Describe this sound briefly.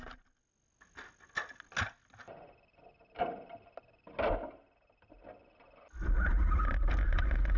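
Onboard audio from a scale RC rock crawler (Axial SCX10) driving over rock: a quick run of sharp knocks and clatter.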